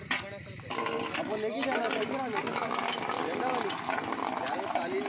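Indistinct voices, with the metal hand pump's handle clacking about once a second as it is worked.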